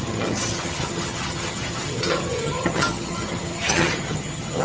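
Paratha frying on a hot iron tawa, a steady sizzle, with a few sharp metal clicks from the tongs against the griddle about three and four seconds in.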